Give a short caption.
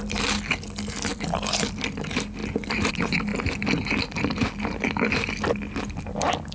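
Close-miked crunching and chewing of crispy boneless fried chicken.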